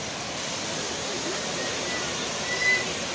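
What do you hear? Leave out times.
Steady rushing of a waterfall pouring into a pool.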